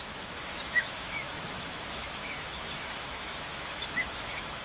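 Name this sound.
bird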